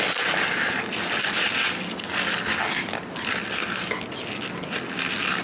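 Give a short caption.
A sheet of A4 paper crumpled and squeezed by hand, crinkling and crackling. The paper is already softened by repeated crumpling.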